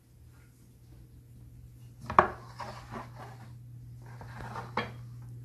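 Metal utensils clinking and scraping against ceramic dishes: a sharp clink about two seconds in, followed by a scrape, then lighter clinks near the end, over a low steady hum.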